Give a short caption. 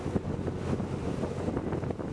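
A tour boat's engine runs with a steady low hum under wind buffeting the microphone and water rushing past the hull.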